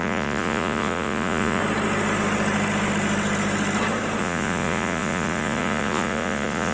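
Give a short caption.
JCB backhoe loader's diesel engine running steadily at a low, even pitch as the backhoe digs.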